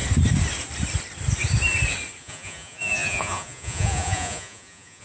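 Birds calling in open country: a few short chirps and falling whistles, over faint low rumbles of wind on the microphone. The rumbles die away about four and a half seconds in, leaving near quiet.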